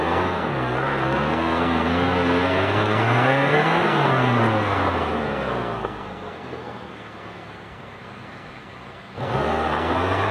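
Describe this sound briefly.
Suzuki Samurai 4x4's engine revving up and down over and over as it crawls through deep mud ruts, its pitch rising and falling in waves.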